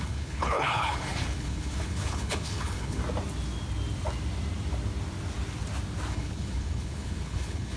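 A man's short, strained breath as he lifts a heavy potted plumeria, about half a second in. Then a few faint knocks as the plastic pot is set on a wall pedestal and adjusted, over a steady low rumble.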